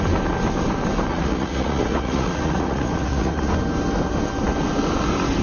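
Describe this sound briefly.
Motorcycle riding along at steady speed, its engine running under a constant rush of wind buffeting the microphone.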